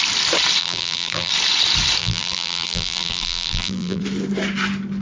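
Breaded strips of grouse and a dove nugget frying in hot oil in a skillet: a dense steady sizzle with scattered pops, which stops suddenly about four seconds in. After it, a low steady hum and a few faint taps of a knife on a plate.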